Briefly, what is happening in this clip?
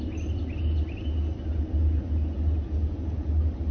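Small birds calling in woodland.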